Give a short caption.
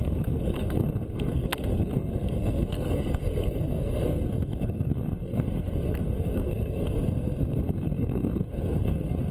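Steady, loud wind noise from the airflow of a hang glider in flight buffeting the camera's microphone, with a few faint clicks here and there.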